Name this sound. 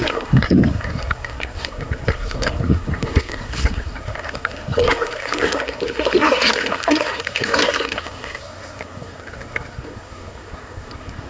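water splashing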